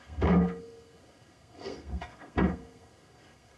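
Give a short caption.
A handful of knocks and clunks from craft items being handled and set down on a work counter.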